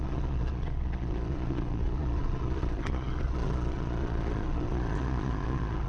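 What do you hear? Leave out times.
KTM 350 XCF-W dirt bike's single-cylinder four-stroke engine running steadily under way on a dirt trail.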